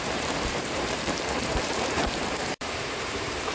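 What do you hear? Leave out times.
Steady, even hiss of falling water, like rain on a surface.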